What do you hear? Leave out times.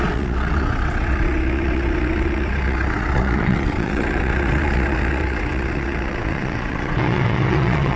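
Backhoe's diesel engine running steadily.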